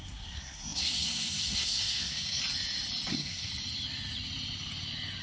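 Passenger train standing at a platform: a steady low rumble, joined about a second in by a steady high hiss that stops just before the end, with a brief knock about three seconds in.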